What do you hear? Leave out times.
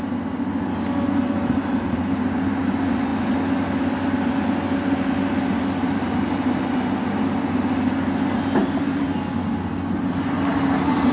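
Hyundai 215 crawler excavator's diesel engine running steadily under load while it digs wet, muddy soil. A few sharp knocks from the bucket and arm stand out.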